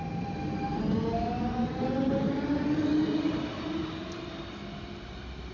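Electric whine from a Copenhagen S-train's traction motors. Several tones rise together in pitch from about half a second in, as the train accelerates, and then fade as it draws away.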